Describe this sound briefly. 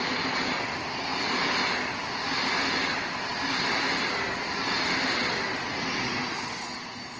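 Pendolino ED250 high-speed electric train passing through a station without stopping.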